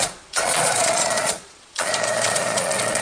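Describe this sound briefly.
Electric winch motor whining as it pulls the recovery line tight. It runs in two short bursts.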